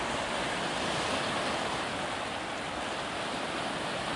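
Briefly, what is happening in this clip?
Sea waves washing steadily against a stone sea wall.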